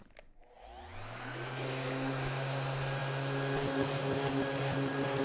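Random orbital sander with an 80-grit disc and a dust-extraction hose, sanding an end-grain walnut cutting board. A few light knocks come first; about a second and a half in the motor spins up with a quick rising whine, then runs steadily with an even hum and hiss.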